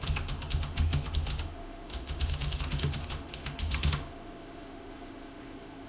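Typing on a computer keyboard: rapid key clicks in two quick runs with a short pause between them. The typing stops about three and a half seconds in, leaving a faint steady hum.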